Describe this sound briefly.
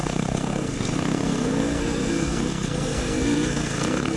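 KTM 300 XC's two-stroke single-cylinder engine revving up and down continuously as the dirt bike is ridden along a trail, with occasional knocks and clatter from the bike.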